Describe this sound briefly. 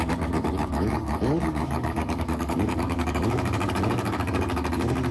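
Naturally aspirated Honda drag car engines revving hard and accelerating, with held high revs that drop away and rising sweeps as the car pulls through the gears.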